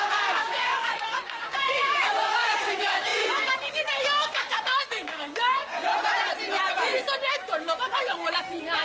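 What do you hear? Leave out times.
Excited crowd of women shouting and cheering together, many voices overlapping.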